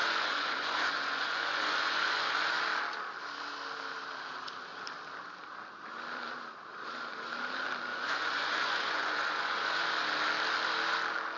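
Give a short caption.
Dirt modified race car's V8 engine heard from the cockpit at racing speed.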